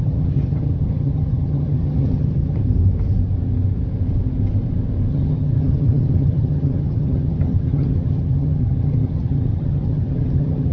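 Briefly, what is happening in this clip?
Steady low rumble of a car driving through city traffic: engine and road noise.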